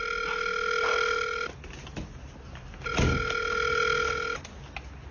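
A telephone ringing twice, each ring about a second and a half long. A sharp knock lands just as the second ring begins.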